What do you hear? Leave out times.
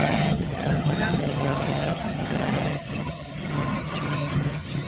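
City street background: a steady traffic rumble with people's voices mixed in.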